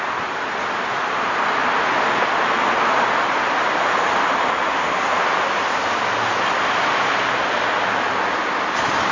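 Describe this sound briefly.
Fire trucks' diesel engines running in the station bays as a steady noise.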